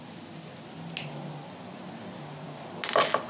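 A single sharp click about a second in, then a quick cluster of louder clicks and knocks near the end, over a faint low hum.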